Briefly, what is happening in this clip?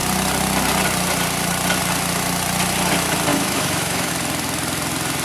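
Small single-cylinder 6.5 HP engine driving a multifunction chopper-grinder.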